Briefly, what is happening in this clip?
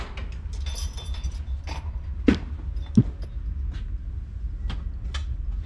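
A large louvred metal access door on an air-conditioning fan coil cabinet being unlocked and swung open: light clicks and key jingles.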